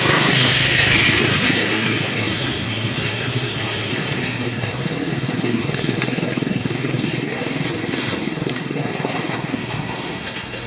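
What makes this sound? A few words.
motorcycle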